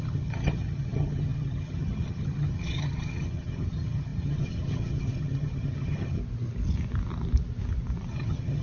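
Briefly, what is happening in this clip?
Domestic cat purring steadily while being petted.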